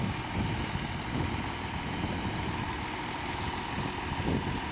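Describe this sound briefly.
Truck-mounted crane's diesel engine running steadily while it lowers a suspended load, with a steady hum over an uneven low rumble.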